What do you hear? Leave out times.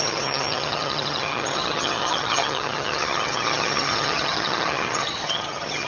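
Birds chirping and trilling, with many short calls and rapid trills scattered over a steady background hiss of outdoor air and water.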